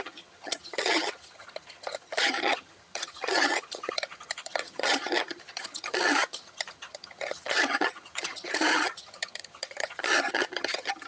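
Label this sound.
embroidery thread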